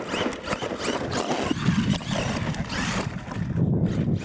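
Radio-controlled monster truck driving on dirt, its motor whine rising and falling over and over as the throttle is worked, with tyre and dirt noise underneath.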